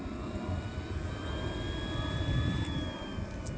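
Small RC model jet turbine running on the ground, its whine rising as it spools up, holding, then falling from about two and a half seconds in as it is throttled back, over a steady low rush of exhaust.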